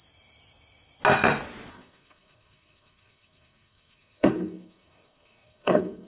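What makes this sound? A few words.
insects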